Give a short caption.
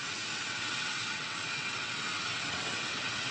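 Loud, steady din of a metal fabrication shop floor in production, with welding and grinding going on: a continuous hissing roar with a few faint steady tones running through it.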